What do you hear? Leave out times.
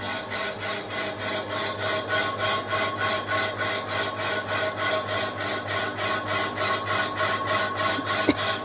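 Vertical CNC wheel repair lathe machining a spinning alloy wheel at a raised feed speed.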